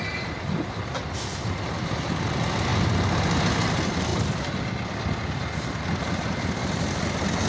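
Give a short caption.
Heavy diesel engine of earthmoving machinery running steadily under load.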